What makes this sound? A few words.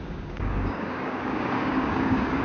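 train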